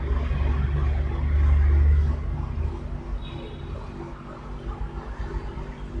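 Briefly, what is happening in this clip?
Room noise with a steady low electrical hum.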